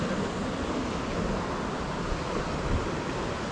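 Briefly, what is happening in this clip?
Steady rush of running water, even and unbroken.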